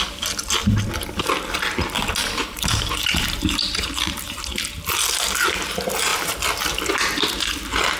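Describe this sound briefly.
Close-up crunching and wet chewing of fried chicken with a crisp perilla-leaf batter crust, as several people bite and chew.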